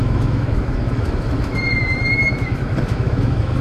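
Motorcycle engine running steadily under road and wind noise while riding. About two seconds in, a high, steady squeal sounds for about a second.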